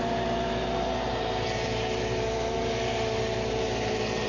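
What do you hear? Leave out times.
Engine of a walk-behind ski-jump track-cutting machine running steadily at a near-constant pitch while it cuts the in-run track, with a hiss of snow being thrown up.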